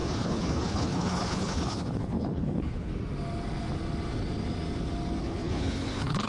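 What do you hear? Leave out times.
Nissan 240SX S13 being driven hard.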